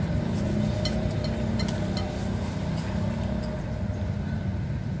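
Steady rumble of road traffic, with a few light clinks of a metal spoon and fork against a plate.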